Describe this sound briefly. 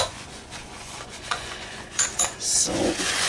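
A few light clinks of lidded ceramic ramekins knocking together in a Varoma steamer tray as their tops are dabbed dry with kitchen paper.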